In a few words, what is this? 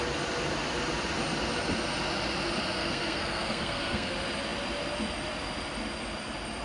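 train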